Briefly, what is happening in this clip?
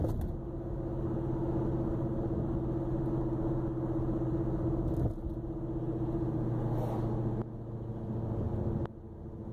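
Steady car engine and road noise from following behind a 1968 Plymouth Road Runner.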